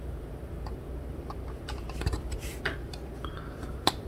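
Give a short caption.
Qman plastic building bricks clicking as connector pins and beams are pressed together by hand: a handful of scattered sharp clicks.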